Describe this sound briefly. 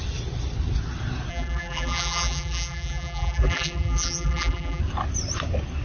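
Macaques feeding on fruit among dry leaves: crackly rustling and chewing.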